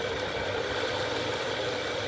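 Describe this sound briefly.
Bullet-style personal blender running steadily, pureeing chopped carrots, ginger, lemon and water into juice.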